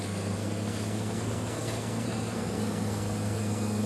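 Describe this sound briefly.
Heavy diesel engines of a motor grader and trucks running steadily.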